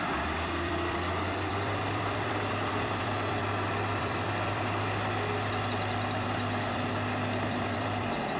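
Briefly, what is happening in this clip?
Heavy diesel engine of earthmoving machinery running steadily and loudly.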